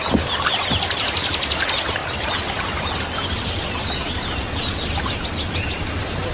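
Forest ambience with wild birds calling: a fast trill of rapid high ticks about half a second in, then scattered short chirps over a steady background hiss.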